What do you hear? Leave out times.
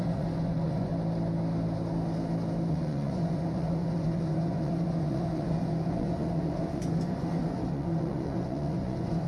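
Wengernalpbahn electric rack-railway train running steadily, a constant low hum from its drive over the rumble of the wheels on the track.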